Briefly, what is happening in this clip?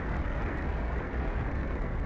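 Strong wind buffeting an exposed microphone: a loud, steady, low rumble under a continuous rush.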